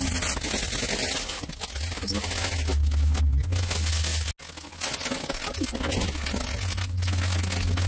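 Plastic bags and papers rustling and crinkling as items are handled and sorted, in irregular bursts. The sound cuts out for an instant about halfway through.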